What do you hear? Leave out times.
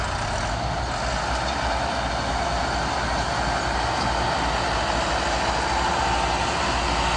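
Massey Ferguson 385 tractors' diesel engines running steadily under heavy load while pulling a loaded sugarcane trolley together.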